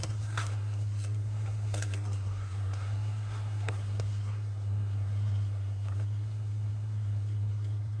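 A vehicle engine idling with a steady low hum, under scattered light clicks and knocks of items being handled.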